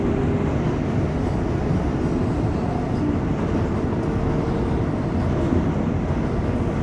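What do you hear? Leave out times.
R188 subway car running, heard from inside: a steady rumble of the wheels and running gear, with a faint whine that glides up and down in pitch.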